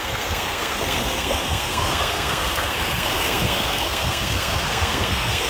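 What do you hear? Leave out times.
Wind buffeting the microphone in irregular low gusts over a steady wash of lake waves breaking on a sandy shore.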